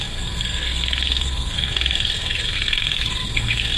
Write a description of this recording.
An ambulance passing by with nice reverberation in front of the clattering frogs on the pond of Puh Annas guesthouse